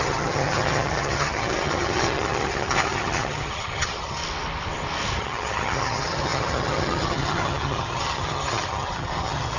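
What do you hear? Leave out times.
Six-cylinder diesel tractor engines working steadily under load while ploughing.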